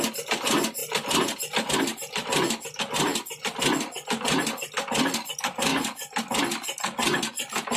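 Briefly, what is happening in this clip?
Old stationary diesel engine of the Ruston Hornsby type running steadily, with a rapid, regular beat of firing strokes and mechanical clatter.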